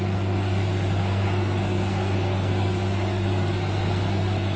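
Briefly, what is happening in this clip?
Truck-mounted borewell drilling rig running at a steady pace, a constant low machine hum under a steady hiss of air and water spraying out of the bore as the well yields water.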